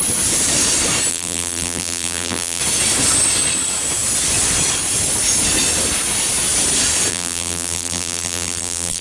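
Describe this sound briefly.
Loaded coal hopper cars rolling past close by, with a steady wheel-on-rail rumble and clatter and an intermittent high wheel squeal.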